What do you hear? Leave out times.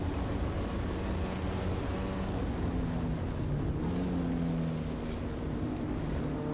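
Spec Miata's four-cylinder engine working hard on track, its pitch climbing steadily as the car accelerates.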